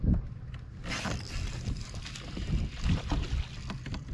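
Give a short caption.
Wind gusting on the microphone over water lapping and splashing around a fishing kayak.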